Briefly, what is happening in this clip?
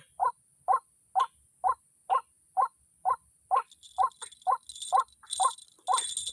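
White-breasted waterhen calling.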